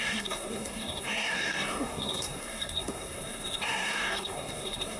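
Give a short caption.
A baby crying in several separate wavering wails, each rising and falling in pitch.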